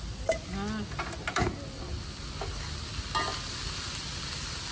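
Greens sizzling in a frying pan on a portable gas stove while a metal spatula stirs and scrapes them, with a few sharp clanks of metal on metal, the loudest about one and a half seconds in.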